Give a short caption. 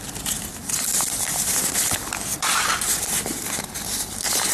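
Scattered light clicks of a small plastic toy being handled, its hinged lid opened and shut.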